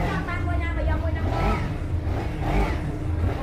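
A woman talking over a low, steady rumble that fits a motorcycle engine idling.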